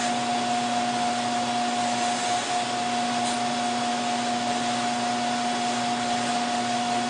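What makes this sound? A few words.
sanding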